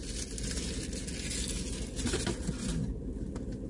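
Steady low hum of a car cabin, with a couple of faint clicks about two and a half seconds in.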